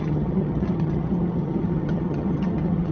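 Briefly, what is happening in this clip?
Steady cabin noise inside an Airbus airliner as it taxis, with its jet engines running: a low hum with a faint steady high tone over it. A few light clicks.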